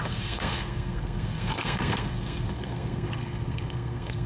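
A Great Dane moving on a plush dog bed: a single soft click about half a second in and a brief patch of rustling and clicks about one and a half seconds in, over a faint steady hum.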